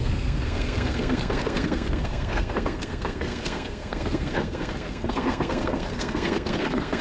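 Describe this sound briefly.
Mountain bike ridden fast along a dirt singletrack: a continuous low rumble from the tyres and the bike jolting over the rough ground, with many clicks and rattles from the frame, chain and cables.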